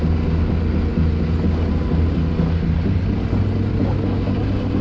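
Yamaha Ténéré 700 parallel-twin motorcycle engine running at a steady speed while riding, with wind noise over it.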